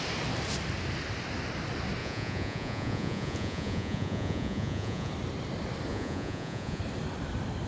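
Rough surf breaking on the shingle of Chesil Beach, with strong wind buffeting the microphone: a steady rushing noise that eases slightly toward the end.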